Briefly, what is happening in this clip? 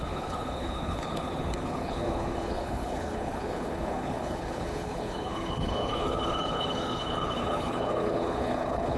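SEPTA Silverliner IV electric multiple-unit train rolling slowly into a station platform, a steady rumble of wheels on rail.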